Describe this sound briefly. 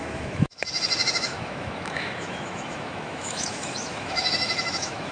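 Small livestock at a shepherd's camp bleating.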